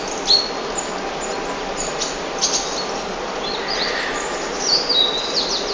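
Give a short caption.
Birds chirping in short, scattered calls, many of them quick downward sweeps, over a steady background hum.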